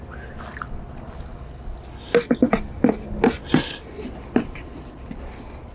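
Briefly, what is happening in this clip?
A plastic scoop knocking and scraping in a plastic bucket while fine borate powder is scooped out.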